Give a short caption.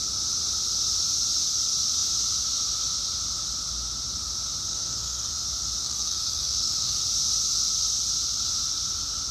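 Chorus of periodical cicadas (Brood X) in the trees.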